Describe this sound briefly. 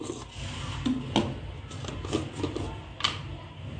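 A spoon and spice containers being handled as spices are measured out: half a dozen scattered sharp clicks and taps over a steady low hum.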